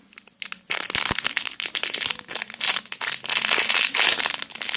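Clear plastic packaging bag crinkling as fingers handle it and work it open. The crinkling starts about a second in, after a moment of near silence, and goes on in irregular bursts.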